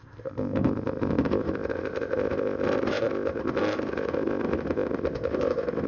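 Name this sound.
snowmobile engine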